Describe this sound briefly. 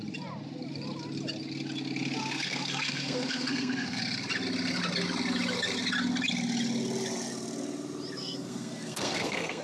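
M3 Stuart light tank driving past.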